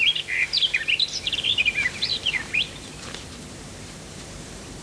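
Songbird singing a rapid, varied run of short chirps and whistles that stops about three seconds in, leaving a faint steady background.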